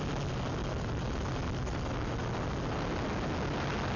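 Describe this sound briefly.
Multirotor drone's propellers and motors humming steadily, very loud and close, with a rushing noise over the top.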